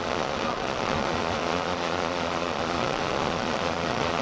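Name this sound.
engine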